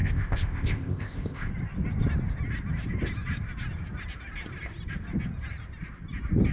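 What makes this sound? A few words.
geese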